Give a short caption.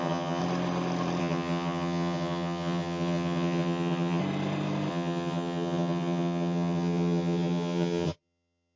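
Unimog truck engine running steadily as the truck rolls along on sand.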